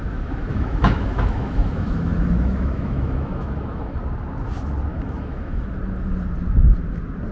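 City street traffic with a steady low rumble, a sharp click with a brief ringing tone about a second in, and a low thump near the end.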